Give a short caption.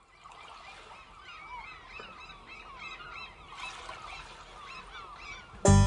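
A flock of birds calling, many overlapping squawks fading in gradually.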